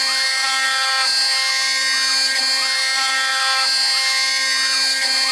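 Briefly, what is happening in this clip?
CNC router spindle milling aluminium with a small end mill, conventional milling at 0.03 in (0.76 mm) depth of cut, over a wide hiss that is likely the air blast clearing chips.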